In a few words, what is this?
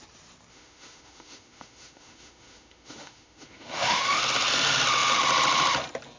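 sewing machine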